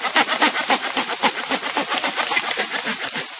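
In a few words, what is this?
machete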